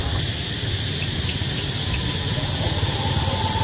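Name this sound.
insects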